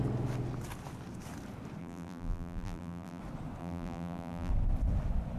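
A car engine's low hum fades out in the first second. From about five seconds in, wind buffets the microphone with a loud, gusty low rumble.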